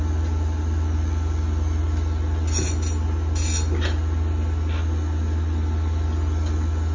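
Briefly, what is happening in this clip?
Pen-style rotary tattoo machine running steadily with a low, even hum.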